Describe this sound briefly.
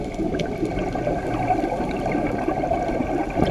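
Scuba diver's regulator breathing, heard underwater through the camera housing.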